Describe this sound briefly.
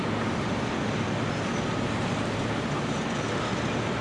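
Steady din of heavy machinery on a construction site.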